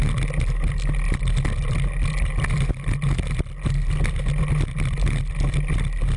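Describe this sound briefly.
Mountain bike ridden fast down rocky singletrack, heard through a handlebar-mounted GoPro Hero2: a loud, constant low rumble of wind and trail vibration, with many small knocks and rattles as the tyres strike the rocks.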